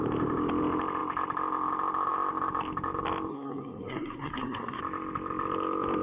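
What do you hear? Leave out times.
Small 49cc CAG two-stroke engine running just after being fired up cold.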